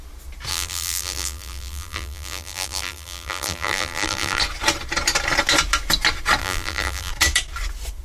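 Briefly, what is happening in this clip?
Hand work on the inside of a Dell OptiPlex 9020 Micro: scrapes, taps and sharp clicks as parts are fitted, the loudest clicks as laptop-style memory modules are pressed home in their slots.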